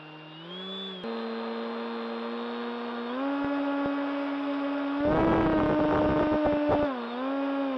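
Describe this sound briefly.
The propeller motor of a radio-controlled aerosani runs with a whine that rises and falls as the throttle is worked.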